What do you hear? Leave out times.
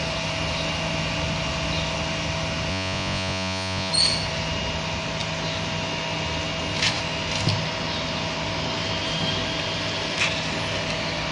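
Steady hum of a desktop 3D printer's cooling fans.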